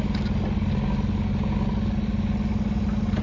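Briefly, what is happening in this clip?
JCB backhoe loader's diesel engine running under load while it digs and moves earth, with scattered knocks of stones and the bucket.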